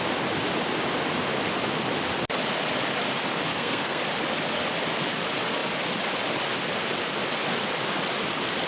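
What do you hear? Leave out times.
Fast mountain stream rushing over rocks in white-water riffles.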